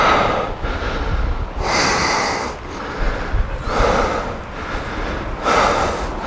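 A person breathing heavily and slowly while walking, about one loud breath every two seconds, close to a head-mounted camera's microphone.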